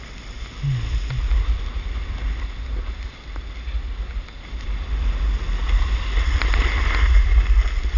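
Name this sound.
wind noise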